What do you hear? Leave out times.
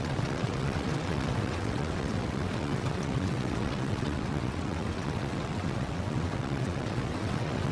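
Steady mix of heavy rain, wind and ocean surf: a dense, even rushing noise, heaviest in the low end.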